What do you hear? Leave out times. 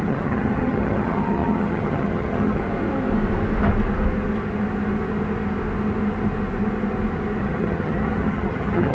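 Hydraulic excavator's diesel engine running steadily under working load, heard from inside the cab. A whine rises and falls now and then as the hydraulics are worked.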